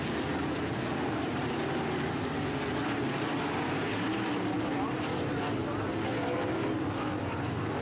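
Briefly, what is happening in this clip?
A field of dirt-track Modified race cars running their V8 engines hard around the oval, the engine notes rising and falling as the cars throttle through the turns and pass by.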